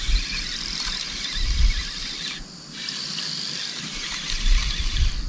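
A steady high-pitched chorus of insects chirring, which breaks off briefly twice. A few low rumbles on the microphone come through underneath.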